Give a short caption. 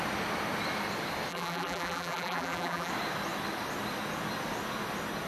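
Steady distant city rumble, an even wash of noise with no single source standing out.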